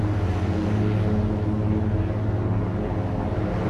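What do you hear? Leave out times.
Archer eVTOL aircraft in slow, low flight on its twelve electric rotors.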